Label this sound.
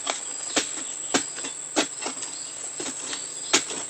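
digging stick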